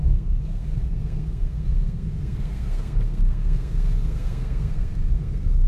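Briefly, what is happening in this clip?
Steady, loud low rumble of a car driving through heavy rain, heard from inside the cabin, with a fainter hiss of rain on the glass.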